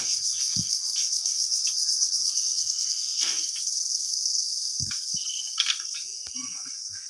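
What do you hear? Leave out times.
Irregular sharp knocks and cracks of a hand blade chopping and splitting thin bamboo strips against a wooden plank, over a steady high-pitched, fast-pulsing insect drone.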